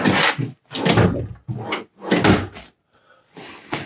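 Handling noises on a bed: a series of short rustles and bumps, about five in four seconds, as someone moves about and handles bedding and a bag.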